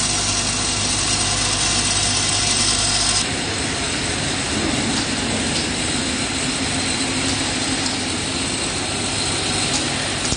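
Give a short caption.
Automatic dropper-bottle filling and capping machine running.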